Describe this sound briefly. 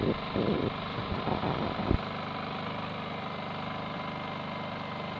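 Honda portable generator idling steadily aboard a solar canoe under way.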